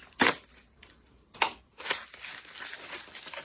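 Cardboard mailer packaging being torn open and handled: two sharp crackles, about half a second and one and a half seconds in, then steady rustling and crinkling of the packaging.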